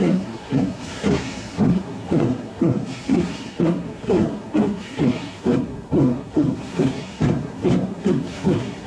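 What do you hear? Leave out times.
Exhaust beats of an LMS Stanier 8F two-cylinder 2-8-0 steam locomotive getting a train under way, with steam hissing.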